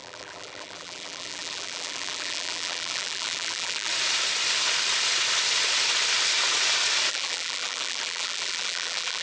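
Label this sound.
fountain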